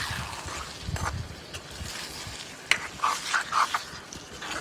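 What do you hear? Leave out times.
Chicken pieces sizzling in masala in a steel kadai while a steel ladle stirs them.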